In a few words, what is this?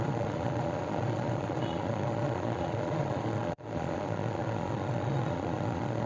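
machine hum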